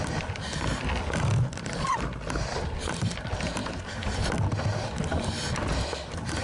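A cyclist breathing hard while pushing a Trek 920 gravel bike up a steep, rutted dirt climb, with frequent short knocks and rattles from the bike jolting over the rough trail.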